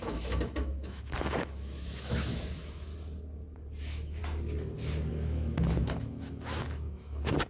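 Handling noise: rustling and a low rumble broken by several sharp knocks, the loudest near the end.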